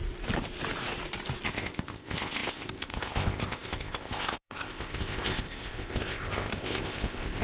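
Plastic trash bags and wrappers rustling and crinkling in quick, irregular crackles as gloved hands dig through a dumpster. The sound cuts out for an instant a little past halfway.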